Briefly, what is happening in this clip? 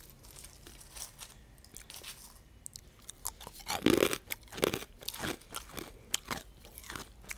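Refrozen crushed ice being bitten and chewed right at an earbud microphone: irregular sharp crunches and crackles.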